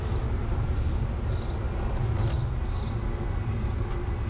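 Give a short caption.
Steady wind rumble on the microphone and road noise from a camera riding along on a moving bicycle.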